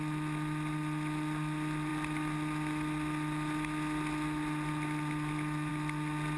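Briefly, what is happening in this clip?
Multiplex Cularis electric sailplane's motor and propeller running steadily, picked up by the onboard camera.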